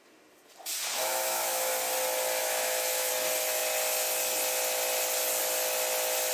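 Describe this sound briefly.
Pressure washer rinsing soap off a car.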